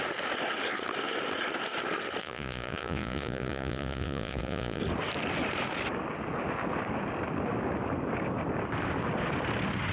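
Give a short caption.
Wooden sled's runners scraping and rattling over packed, icy snow at speed: a loud, dense crackling clatter with wind on the microphone.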